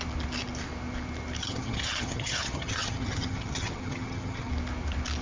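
Yorkshire terrier chewing pieces of a homemade dried pollock treat, a series of short crisp crunches with the loudest cluster about one and a half to two and a half seconds in.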